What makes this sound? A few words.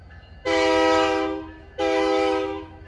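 train horn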